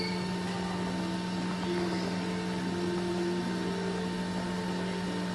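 Steady electrical mains hum with a thin high-pitched whine, and faint shifting tones underneath. A couple of faint short chirps come right at the start.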